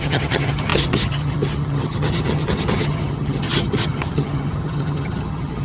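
Pencil scratching on notebook paper in quick short strokes, with a few louder, longer strokes about half a second in and again about three and a half seconds in.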